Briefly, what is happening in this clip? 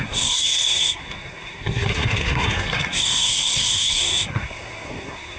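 Scuba diver breathing through a regulator underwater.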